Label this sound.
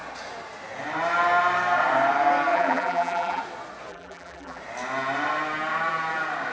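cattle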